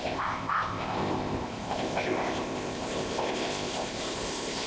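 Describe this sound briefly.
Tobu Railway Ryomo limited express electric train approaching and passing on curved track.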